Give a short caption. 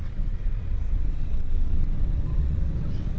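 Taxi's engine and road rumble heard from inside the moving car's cabin: a steady low drone.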